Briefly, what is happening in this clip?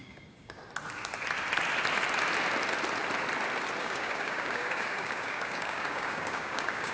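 Audience applauding.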